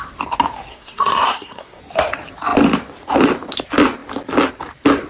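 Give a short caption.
Close-miked chewing and biting of wet, creamy clay chalk.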